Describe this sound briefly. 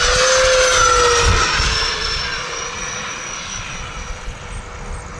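Electric ducted fans of a Freewing A-10 RC jet whining as it passes.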